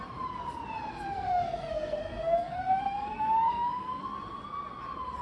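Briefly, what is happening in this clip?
Emergency-vehicle siren wailing.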